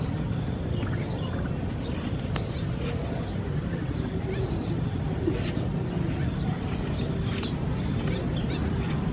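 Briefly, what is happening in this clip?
Outdoor ambience: a steady low rumble with scattered short, high chirps and ticks, likely from small birds.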